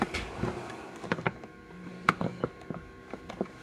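A few light, scattered clicks and taps of hand tools being handled on a shop workbench, about six short knocks spread over the few seconds.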